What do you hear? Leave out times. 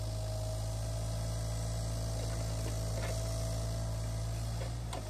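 SANY SY35U mini excavator's diesel engine running steadily at working throttle, with a steady whine over the low engine hum. A few sharp knocks come as the bucket scrapes and digs soil.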